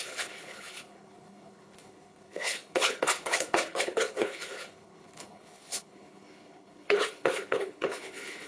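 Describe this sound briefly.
A spoon scraping sponge-cake batter out of a mixing bowl into a metal springform pan, in several bouts of quick scraping and clinking strokes against the bowl and the pan.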